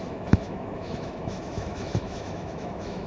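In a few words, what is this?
room tone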